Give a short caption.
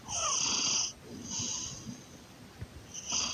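A sleeping cat snoring, about six breaths in irregular succession.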